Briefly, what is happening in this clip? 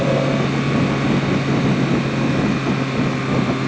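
BMW E30 320is's S14 two-litre four-cylinder engine, with Schrick cams and an Evo2 muffler, pulling steadily at road speed, with tyre and wind noise.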